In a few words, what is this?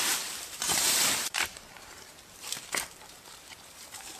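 spade digging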